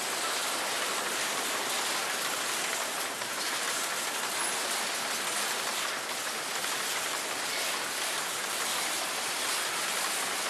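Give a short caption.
Empty grain hopper cars of a freight train rolling past, their steel wheels on the rails giving a steady hiss-like rolling noise.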